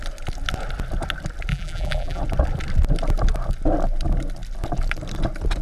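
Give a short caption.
Underwater sound picked up by a camera in a waterproof housing just below the surface: a muffled rush and slosh of water with many sharp crackling clicks throughout.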